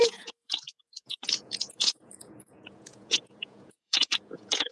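Small paper packet crinkling and rustling as it is handled and torn open, in short, irregular crackles.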